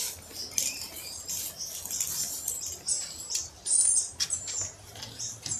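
Small birds chirping, with many short high calls one after another, some rising or falling in pitch.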